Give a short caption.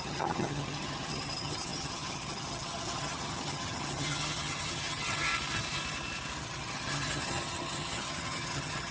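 A homemade bandsaw mill runs steadily while ripping a long acacia log, its drive and blade making an even mechanical drone.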